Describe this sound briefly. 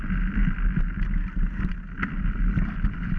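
Wind buffeting the camera microphone and knobby tyres rolling over a dirt trail as a mountain bike is ridden fast, with scattered sharp clicks and rattles from the bike over roots and rocks.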